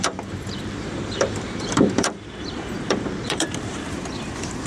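Scattered sharp clicks and knocks from handling around a car's bonnet, over a steady low hum.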